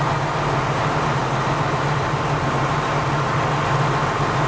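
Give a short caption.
Diesel engine of a JR Kyushu KiHa 47 railcar idling steadily while the railcar stands still. It makes an even low drone with a steady higher tone above it.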